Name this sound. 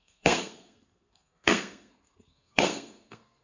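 balloon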